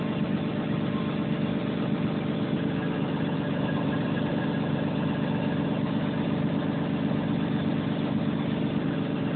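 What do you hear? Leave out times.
Diesel engine of a Volvo 360 heavy machine running steadily, heard from beside the open engine bay, with no change in speed.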